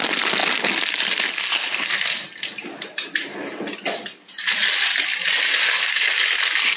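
Close rustling and rubbing with fine crackles, in two stretches of about two and a half seconds each with a quieter pause between.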